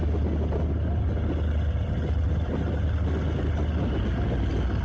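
Offshore V-bottom powerboats' inboard engines running loud and steady as the boats pull away, a deep rumble under the rush of their wakes.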